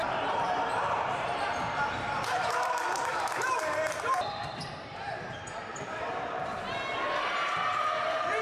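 Live basketball game sound on a hardwood gym floor: a ball bouncing, short sneaker squeaks and indistinct players' voices, echoing in a large hall.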